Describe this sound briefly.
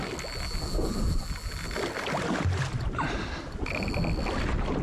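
Wind buffeting the microphone and water slapping against a small boat's hull, an uneven low rumble that rises and falls.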